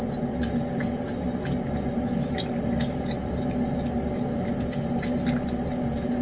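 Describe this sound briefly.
A cat chewing and licking wet pâté cat food, heard as irregular faint small clicks and smacks over a steady low drone.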